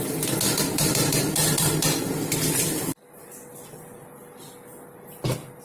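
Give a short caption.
Metal wire strainer knocking and scraping against a wok as blanched bok choy is scooped out of simmering water, over a steady hiss of the water.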